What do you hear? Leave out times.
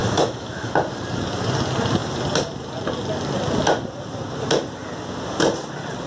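A butcher's cleaver chopping mutton on a wooden log block.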